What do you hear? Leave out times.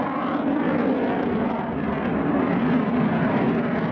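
RAF Eurofighter Typhoon's twin Eurojet EJ200 turbofans giving a loud, steady jet roar as the fighter manoeuvres in its display, the pitch of the noise shifting slowly up and down.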